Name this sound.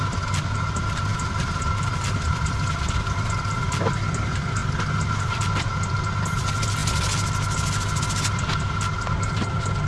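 engine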